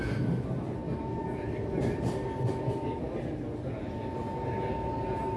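Kawasaki C151 metro car running at speed, heard from inside the carriage: a steady rumble of wheels on the track with a constant high whine. The whine fades out about halfway through and returns near the end, and there are a few sharp knocks a little over two seconds in.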